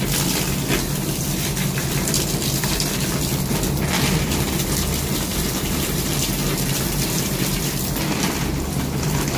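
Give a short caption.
Garden hose spraying water onto potted plants: a steady splash and hiss of the stream falling on leaves and soil.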